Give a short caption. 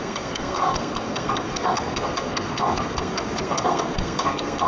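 Clockwork ticking.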